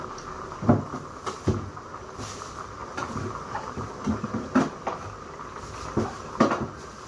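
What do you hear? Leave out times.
Kitchen work at the counter: irregular knocks and clatter of utensils and dishes, some in quick little clusters, over a steady faint hum.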